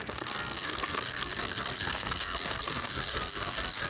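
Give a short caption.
Fly reel's click-and-pawl drag ratcheting as a hooked fish is played.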